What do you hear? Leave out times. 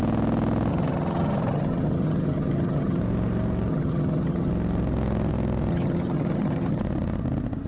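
Triumph Scrambler 1200 XC's 1200 cc parallel-twin engine, heard from the rider's seat. It runs in traffic and rolls off to a stop.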